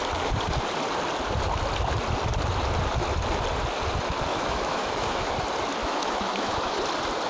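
Fast river water running, a steady rushing hiss. Low buffeting rumbles in the first few seconds, like wind on the microphone.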